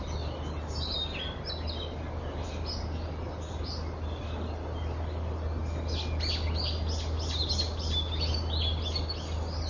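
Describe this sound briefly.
Small birds chirping in many short, high calls over a steady low hum of background noise.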